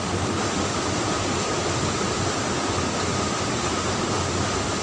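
Steady rush of stream water running over rocks, an even hiss that holds at one level throughout.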